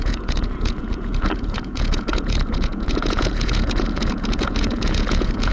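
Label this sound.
bicycle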